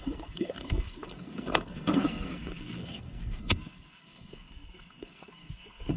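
Water lapping and sloshing against a fishing kayak's hull, with light clicks and knocks from handling a baitcasting rod and reel; one sharp click about three seconds in.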